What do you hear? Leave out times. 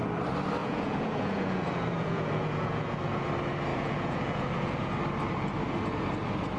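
A John Deere 8870 tractor's six-cylinder diesel engine running steadily at idle.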